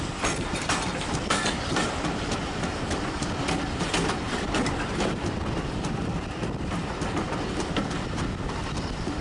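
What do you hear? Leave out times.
Steam-hauled heritage railway carriage running along the line, heard from on board: a steady loud rumble of the coach on the track with irregular clicks and clacks of the wheels over rail joints.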